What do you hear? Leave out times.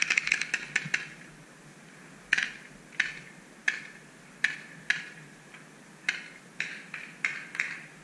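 Paintball markers firing across the field: a quick string of about ten shots.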